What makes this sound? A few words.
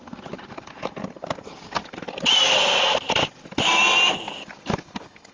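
power drill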